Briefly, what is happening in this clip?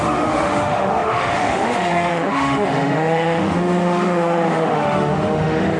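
Several drift cars' engines revving hard and easing off, their overlapping pitches rising and falling as the cars slide through a corner together, over the squeal of tyres skidding sideways.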